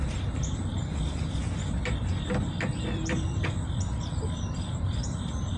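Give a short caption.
Backyard chicken-run ambience: a steady low rumble like distant traffic, with scattered sharp taps and clicks and a few faint short calls from the hens.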